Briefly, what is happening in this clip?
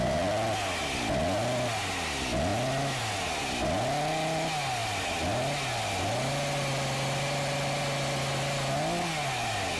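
Small petrol engine revved again and again, each blip rising and falling in pitch.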